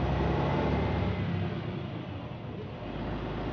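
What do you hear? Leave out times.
Leyland National 2 single-deck bus heard from inside the cabin, its diesel engine running under way.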